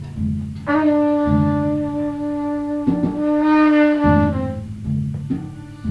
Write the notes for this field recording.
im konzertraum des improvisationsmekka der domstadt - hier ausschnitt aus einer trioimprovisation mit dem irischen gitarristen O' Leary, soundmap nrw: social ambiences/ listen to the people - in & outdoor nearfield recordings